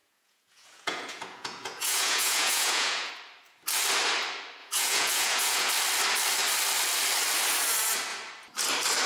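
Compressed air hissing loudly in long blasts, starting with a few quick sputters about half a second in and pausing briefly twice.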